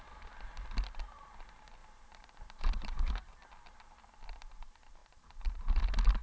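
Bicycle rolling along a paved path, heard from a camera mounted on the bike: a steady low wind-and-road rumble with many small rattles and clicks from the bike. Louder bursts of rumble and rattle come about two and a half seconds in and again about five and a half seconds in.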